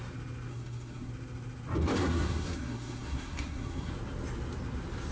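A single short knock from an elevator's sliding door about two seconds in, over a steady low hum.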